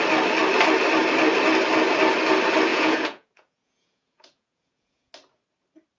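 Compact electric sewing machine (FHSM-505B-NSET) running steadily as it stitches fabric, a noisy, even mechanical whir that cuts off suddenly about three seconds in when it is switched off. A few faint clicks follow.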